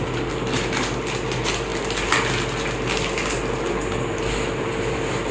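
Plastic snack wrappers crinkling and rustling in quick, scattered crackles as they are handled and torn open, with a sharper click about two seconds in and a steady faint hum underneath.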